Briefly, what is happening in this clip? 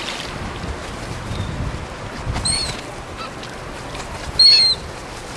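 Seagulls calling in short, sharp cries.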